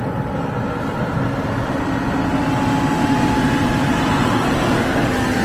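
John Deere combine running steadily while harvesting wheat: a constant engine and machinery drone with a steady hum.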